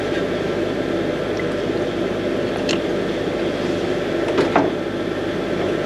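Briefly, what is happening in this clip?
A steady machine drone with a constant hum runs throughout, with a few light clicks and knocks. Thick grey paint is poured through a paper paint strainer.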